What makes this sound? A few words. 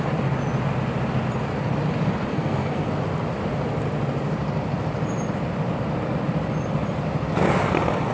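vehicle horn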